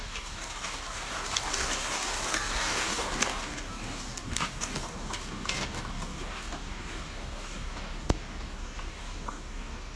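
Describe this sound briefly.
Water sloshing and lapping as a bass boat on its trailer is backed down the ramp into the lake, over a low steady rumble. A few faint clicks.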